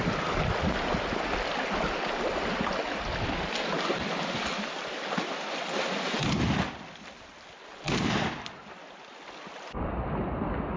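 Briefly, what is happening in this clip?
Muddy mountain stream rushing steadily.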